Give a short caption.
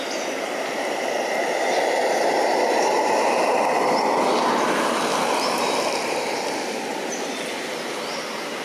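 A vehicle passing by.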